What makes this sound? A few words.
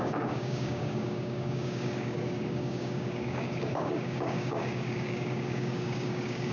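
stitching machine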